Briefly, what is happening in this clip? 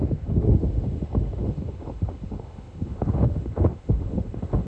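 Wind buffeting the microphone in uneven gusts, with indistinct voices underneath.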